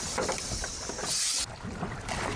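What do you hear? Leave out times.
Water splashing as divers drop off a dive boat into the sea.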